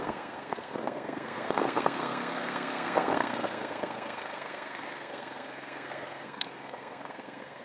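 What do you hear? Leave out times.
Motorcycle engine running while riding, its note rising and falling with the throttle.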